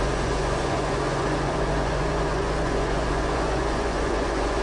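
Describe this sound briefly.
Steady hiss with a low electrical hum, unchanging throughout: background noise of an old video recording, with no distinct animal call heard.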